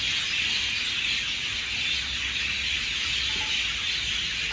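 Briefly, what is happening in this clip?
A dense, steady evening chorus of many birds chattering and calling together in the trees.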